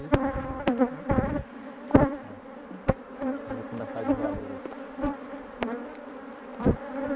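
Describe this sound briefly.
Honeybees buzzing steadily around an opened hive box, with a dozen or so sharp clicks and knocks of a metal hive tool and frame grip working a wooden frame loose and lifting it out.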